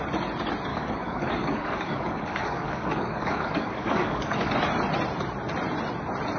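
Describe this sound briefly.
Heavy hail pelting down, a dense steady clatter of countless small impacts blending into a continuous roar.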